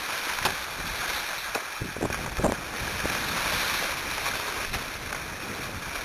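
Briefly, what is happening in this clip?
Steady rushing noise of skis sliding over groomed snow, with wind on the microphone, as the person filming skis along.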